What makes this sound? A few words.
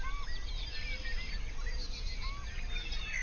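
birds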